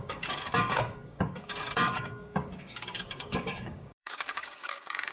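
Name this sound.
ratchet wrench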